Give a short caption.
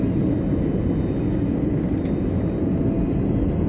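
Steady low rumble of an airliner's engines and rushing air, heard inside the passenger cabin during the final descent to landing.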